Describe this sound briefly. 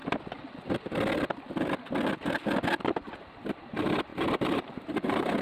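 Handsaw cutting through a small block of wood.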